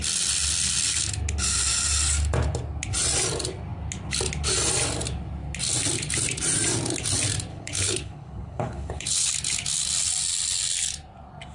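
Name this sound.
toy motor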